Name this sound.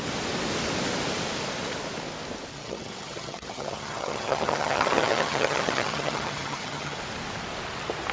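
water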